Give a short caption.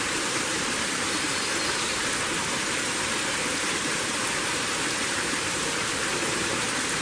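Small creek running: a steady, even rush of water.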